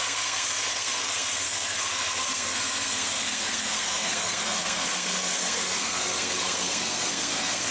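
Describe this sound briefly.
1955 Farmall Cub's four-cylinder flathead engine running steadily at low speed.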